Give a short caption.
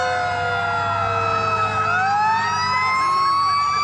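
Several fire truck sirens wail at once, their pitches rising and falling slowly and crossing over one another.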